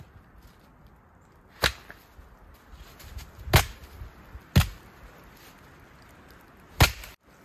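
Wood being chopped: four sharp strikes, irregularly spaced, the last coming about two seconds after the third.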